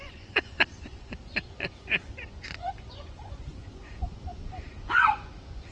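Small dog yipping while chasing hose spray: a quick run of about eight short barks over the first three seconds, then one louder bark about five seconds in.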